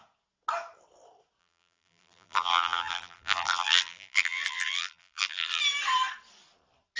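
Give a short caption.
A dog barking and howling in a run of about a dozen loud, high-pitched calls, some with a wavering pitch.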